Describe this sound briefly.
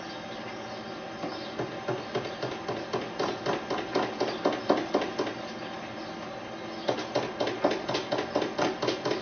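Yorkshire pudding batter being beaten by hand in a plastic jug.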